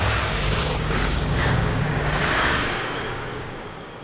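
Television show intro sting: a whooshing noise over a low rumble, fading out over the last second.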